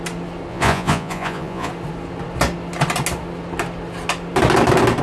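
Scattered clicks and knocks of a condensate pump's plastic-and-metal parts being handled and set against a metal workbench, with a short clattering rattle about four and a half seconds in. A steady low hum runs underneath.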